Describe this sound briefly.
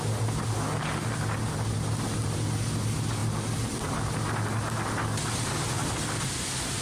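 Sightseeing riverboat's engine running with a steady low hum, with water rushing past the hull.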